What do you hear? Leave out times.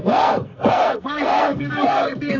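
Beatboxing into a hand-cupped microphone.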